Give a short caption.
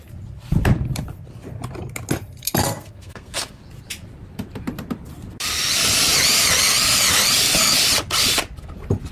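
Electric drill boring into wood.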